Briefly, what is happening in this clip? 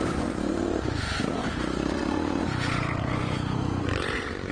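Kawasaki KX450F motocross bike's four-stroke single-cylinder engine being ridden hard, revving up and dropping back several times as the throttle is opened and closed over the track.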